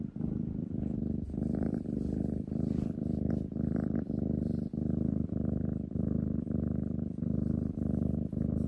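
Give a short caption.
A domestic cat purring steadily while being stroked.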